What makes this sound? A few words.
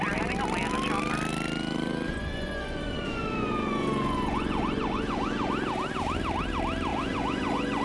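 siren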